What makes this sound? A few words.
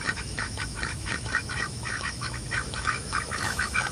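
duck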